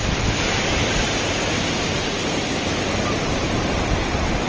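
Steady wash of sea surf breaking on the shore, strong waves.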